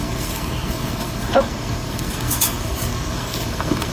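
A dog gives one short, pitched whine about one and a half seconds in, then a light metallic clink follows about a second later as it goes into a wire crate.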